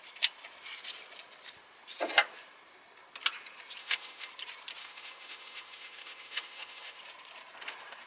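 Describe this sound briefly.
Hand ratchet clicking in short irregular runs as it tightens the bolt that holds a new ignition coil down in the cylinder head, with the odd tap of metal tools.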